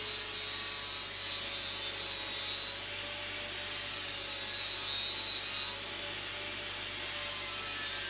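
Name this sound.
angle grinder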